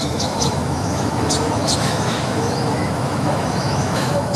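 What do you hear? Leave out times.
Steady rushing background noise with a few faint high bird chirps.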